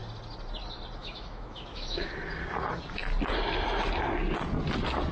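Footsteps on snow, starting about one and a half seconds in and louder from about halfway.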